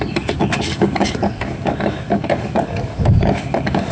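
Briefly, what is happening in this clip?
Small clicks and taps of hands handling a scooter body panel and its fasteners during assembly.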